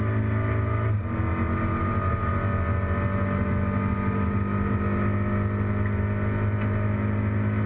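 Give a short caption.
Racing touring car's engine heard from inside the cockpit at race pace.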